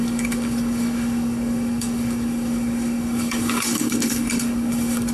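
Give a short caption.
Paper stickers being handled, peeled and pressed onto planner pages: a few light clicks and paper rustles.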